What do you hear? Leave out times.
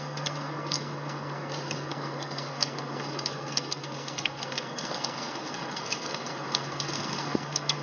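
A motor vehicle's engine running steadily at low revs, with a near-constant hum. Many sharp, irregular clicks from the skiers' pole tips striking the asphalt as a pack of roller skiers double-poles past.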